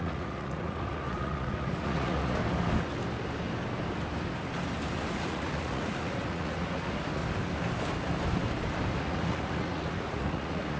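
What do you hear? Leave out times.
Motor yacht and boat engines running as they pass: a steady low hum under wind buffeting the microphone and water rushing in their wakes.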